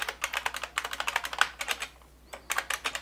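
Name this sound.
keyboard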